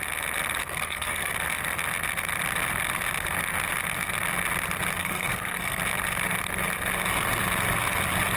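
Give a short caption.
Rental go-kart's engine running hard through a lap, heard onboard from a camera mounted on the kart.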